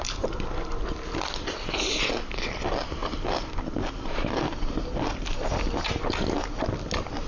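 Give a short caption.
Close-miked eating sounds of two people eating rice and beef curry by hand: chewing, lip smacks and wet mouth clicks throughout.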